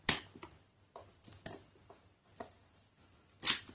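Hands handling an Asus Zenfone Max Pro M2 cardboard retail box while working its lid off: scattered soft clicks and rustles, with a sharp tap about a third of a second in and another near the end.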